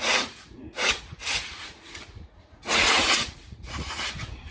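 Aerosol spray can hissing in several short squirts, the longest and loudest about three seconds in, as lubricant is sprayed onto a scooter engine's kickstarter fastener to loosen it.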